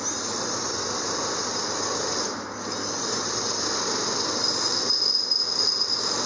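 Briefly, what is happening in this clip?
Cordless drill boring a hole through an aluminum jon boat transom, the bit giving a high, steady whine in the metal.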